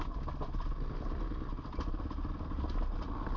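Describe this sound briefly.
Dirt bike engine running while riding up a rocky dirt trail, heard from on the bike.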